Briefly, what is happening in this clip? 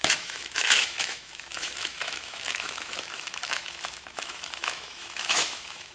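Gift wrapping paper being crinkled and torn as a parcel is unwrapped by hand. The rustling is irregular.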